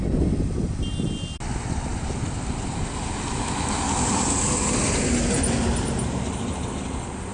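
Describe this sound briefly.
Highway traffic of heavy iron-ore tipper trucks passing over a steady low rumble.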